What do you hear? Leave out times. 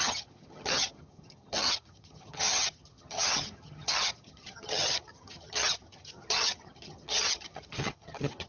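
Rhythmic hand rubbing on the wooden cabinet.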